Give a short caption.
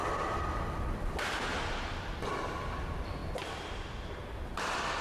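Badminton rackets hitting a shuttlecock during a rally.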